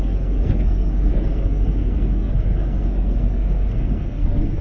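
LiAZ city bus engine and drivetrain running at steady speed, a low, even rumble heard from inside the passenger cabin while the bus is moving.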